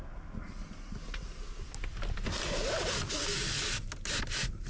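A rasping slide lasting about a second and a half, starting about two and a half seconds in, followed by several sharp clicks, over a low steady rumble.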